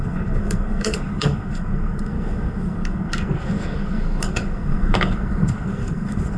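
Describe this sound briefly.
Scattered small clicks and scrapes of hand tools working on the inside of an opened MacBook Pro, over a steady low hum.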